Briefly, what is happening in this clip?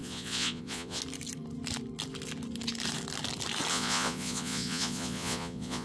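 Foil wrapper of a Pokémon card booster pack crinkling and tearing as it is opened.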